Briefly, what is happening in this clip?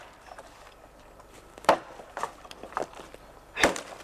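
Axe chopping into the base of a thin pine trunk.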